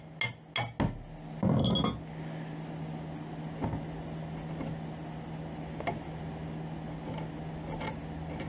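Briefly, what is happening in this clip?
Metal clinks and clanks of an adjustable wrench and a castle nut being worked loose on a tie rod end's tapered stud.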